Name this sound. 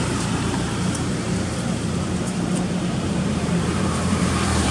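traffic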